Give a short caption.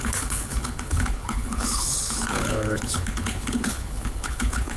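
Typing on a computer keyboard: a run of quick, irregularly spaced keystroke clicks.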